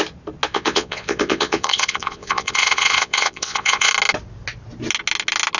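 Rapid runs of sharp taps, many per second, with a lull about four and a half seconds in: a mallet striking a chisel that is cutting into pine.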